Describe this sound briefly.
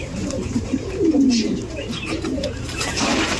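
Domestic pigeons cooing in a cage.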